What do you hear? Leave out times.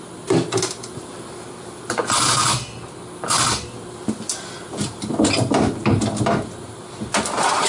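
Tool and clamp hardware worked by hand on a car's steel body: a sharp metal knock, a few short hisses, and two long stretches of rapid rattling clicks.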